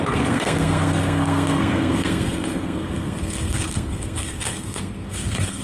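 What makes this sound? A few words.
packing tape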